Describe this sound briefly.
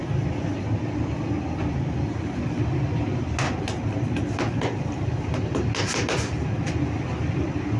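Steady low hum of bakery machinery, with a few sharp slaps as the baker's hands pat and flip dough on the floured table.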